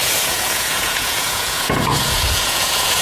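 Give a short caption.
Diced baby red potatoes sizzling steadily in hot oil in a nonstick skillet, just after being tipped into the pan.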